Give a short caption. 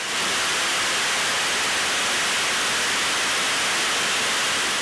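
Interorbital GPRE 7.5KNTA liquid rocket engine, a 7,500-lb-thrust hypergolic nitric acid and turpentine engine, firing on a static test stand: a very loud, steady roar.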